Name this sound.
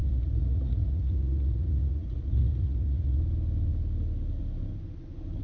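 ATV engine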